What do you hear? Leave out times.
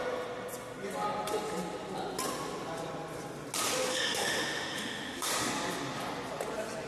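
Badminton rackets striking a shuttlecock back and forth in a doubles rally.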